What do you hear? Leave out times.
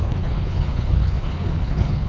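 Steady low outdoor rumble of wind on the microphone and distant motor noise from the water.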